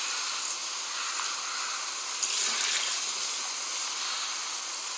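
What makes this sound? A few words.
breath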